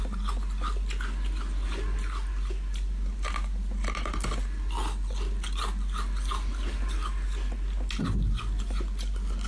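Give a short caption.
Close-up biting, crunching and chewing of hard coloured ice, with sharp cracks as pieces snap off.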